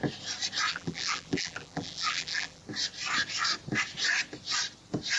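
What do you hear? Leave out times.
Chalk writing on a blackboard.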